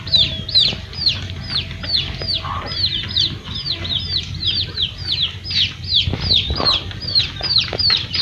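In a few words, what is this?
peafowl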